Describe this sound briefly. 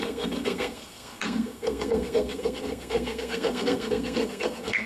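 A metal tool scraping and prying at the plastic casing of an Optima AGM battery's spiral-wound cells, in two runs of rapid rasping strokes.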